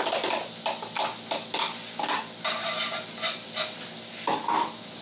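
Garlic sizzling in a hot wok, with irregular scrapes and taps as it is scraped out of a container and stirred in the pan with a spatula.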